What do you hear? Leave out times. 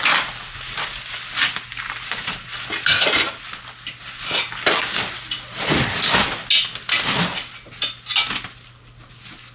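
Metal parts and hand tools clinking and clattering during mini bike assembly: irregular knocks and clinks, some close together, with short stretches of handling noise between them.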